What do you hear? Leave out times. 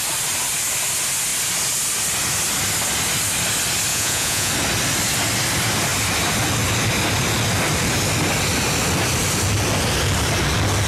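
Steam locomotive 63395, a Q6 0-8-0 freight engine, coming through at the head of a goods train of wagons.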